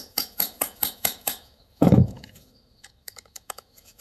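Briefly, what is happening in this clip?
Hammer tapping a punch against a rivet in the metal housing of a steering-wheel airbag module, driving the rivet through: sharp metallic taps in quick runs of about six to eight.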